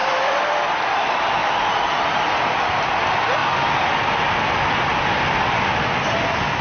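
Steady, continuous roar of New Glenn's first stage at liftoff, its seven BE-4 methane engines at full thrust, with a crowd cheering and whooping underneath.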